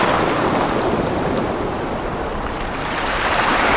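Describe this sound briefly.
Ocean surf.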